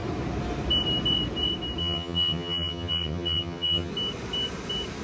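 Self-serve car-wash vacuum machine beeping as a bill is fed in: a run of short high beeps, about four or five a second, starting about half a second in, over a steady low rumble.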